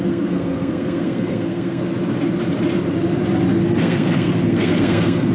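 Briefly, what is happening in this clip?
Interior ride noise of a 2019 Nova Bus LFS Hybrid city bus under way: a steady low rumble of drivetrain and road, with a faint whine rising in pitch as the bus gathers speed.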